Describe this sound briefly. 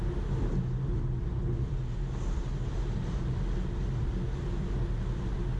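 Steady road and wind noise inside the cabin of a Tesla Model 3, an electric car with no engine sound, cruising at highway speed.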